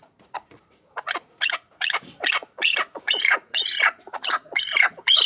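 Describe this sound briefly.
Chukar partridge calling.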